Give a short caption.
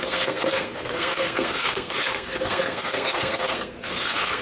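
Silicone spatula stirring a thin egg, sugar and milk batter in a plastic bowl: a quick, continuous run of scrapes and small clicks against the bowl.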